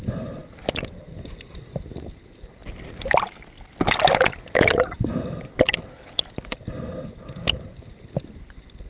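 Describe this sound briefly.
Water sloshing and gurgling, broken by irregular knocks and bumps.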